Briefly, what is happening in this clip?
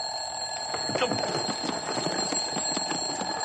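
An alarm clock ringing continuously inside a wrapped gift box.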